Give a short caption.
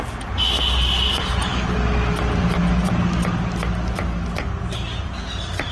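Kitchen knife chopping an onion on a wooden board.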